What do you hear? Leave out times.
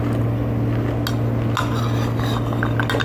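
Pomegranate seeds being eaten: a metal spoon clicks against the bowl now and then, with soft crunchy chewing in between.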